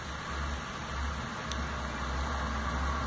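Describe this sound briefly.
Steady low hum under an even hiss of background noise.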